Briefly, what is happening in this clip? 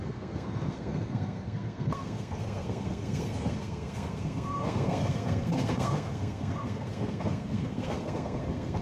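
LHB passenger coach running at speed, its wheels rumbling on the rails with the clickety-clack of rail joints and points, heard from the open doorway.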